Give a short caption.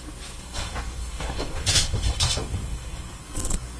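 Fingers scooping diced raw onion from a plastic tub and sprinkling it onto tostadas.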